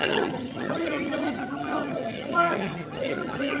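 Several people talking and calling out at once, overlapping chatter, with one louder call about two and a half seconds in.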